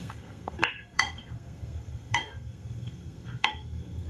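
A spoon stirring a bowl of meatballs in broth, knocking against the bowl in four or five separate sharp clinks.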